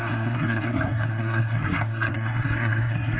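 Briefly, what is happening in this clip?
Steady running noise of a solid-axle-swapped 4th-gen Toyota 4Runner cruising down a dirt road in four-wheel drive, heard from under the front axle: a continuous low drivetrain and engine drone with tyre and road noise.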